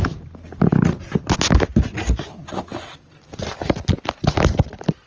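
Cardboard box and packaging being handled and opened: irregular crinkles, scrapes and taps, with a brief pause about three seconds in.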